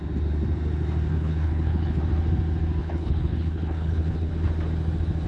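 Passenger ferry's engine running, a steady low drone that starts just after the beginning and cuts off near the end.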